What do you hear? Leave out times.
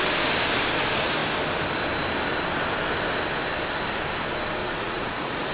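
ANA Boeing 737-800's CFM56 jet engines on the landing rollout along a wet runway.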